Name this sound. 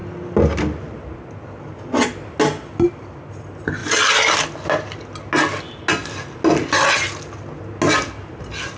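kitchen tongs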